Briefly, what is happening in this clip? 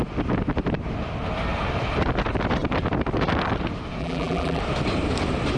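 A metro train running across a river bridge.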